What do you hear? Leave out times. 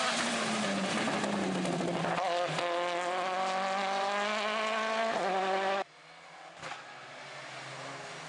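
Rally cars at full throttle on a tarmac stage, one a Mitsubishi Lancer Evolution, heard in three passes that cut off abruptly one after another. Each engine climbs in pitch, drops at a gear change and climbs again as the car approaches and goes by.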